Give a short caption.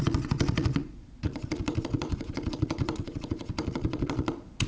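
Typing on a Vissles V84 mechanical keyboard with Vissles' own linear switches and cherry-profile PBT keycaps.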